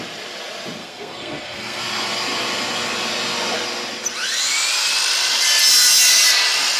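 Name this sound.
miter saw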